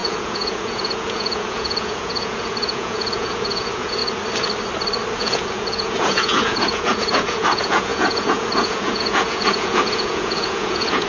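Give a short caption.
Honeybees buzzing in a steady hum around an opened hive.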